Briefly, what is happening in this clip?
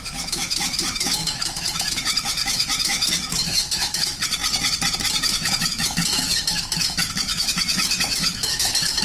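Small wire whisk beating a simmering glaze in a metal saucepan, just after a cornflour slurry has gone in to thicken it.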